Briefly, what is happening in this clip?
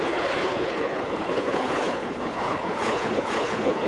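ALe 582 electric multiple unit running along the line toward and past the trackside, with a steady whine from the train and a repeated clicking of its wheels over the rail joints.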